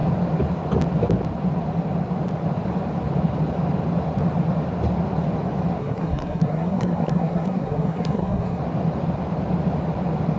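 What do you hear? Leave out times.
Steady low hum of a parked car idling, heard inside the cabin.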